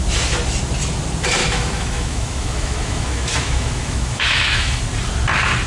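Steady low rumble of shop noise with several short clunks and scrapes, the longest lasting about half a second roughly two-thirds of the way through.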